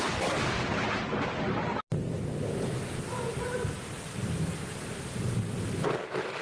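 Thunder rumbling loudly just after a close lightning strike, breaking off suddenly about two seconds in. Then heavy rain falling steadily, with low thunder rumbling under it and growing louder again near the end.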